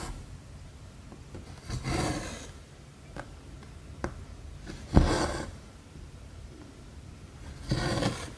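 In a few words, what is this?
cross stitching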